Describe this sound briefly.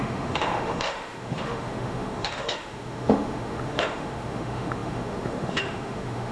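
Small metal hand tools and bearing-press parts being picked up and set down on a workbench: scattered light clinks and knocks.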